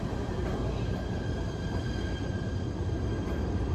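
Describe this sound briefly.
PATH PA5 subway train moving through the station: a loud, steady rumble of wheels on rail.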